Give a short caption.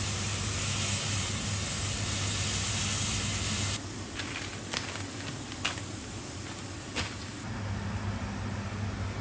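A pot cooking on a stovetop gives a steady hiss over a constant low hum, with a few clicks of metal tongs against the pot.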